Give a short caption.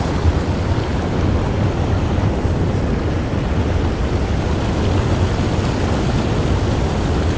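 Steady rush of warm outflow water pouring over a concrete edge and foaming as it spills into the river.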